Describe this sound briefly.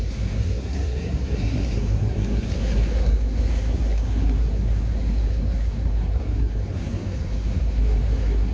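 Steel-wheeled freight gondola cars rolling past on jointed track in a continuous low rumble.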